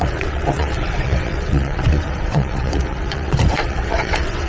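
Small clicks and knocks of a screwdriver and stiff wire being worked into a circuit breaker in an RV distribution panel, the sharpest coming at the start and twice after the halfway point, over a low steady hum.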